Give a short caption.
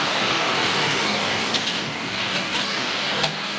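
Steady noisy rumble with a few sharp knocks and clanks from a field gun crew handling the gun and its gear.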